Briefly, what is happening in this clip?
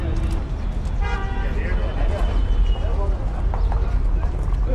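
Market street ambience.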